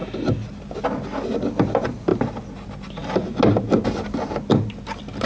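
Hard plastic rubbing and clicking as the LX610e label printer's plastic extender arm is worked into the grooves on the printer's casing, with a few irregular sharp knocks, the loudest about three and a half seconds in.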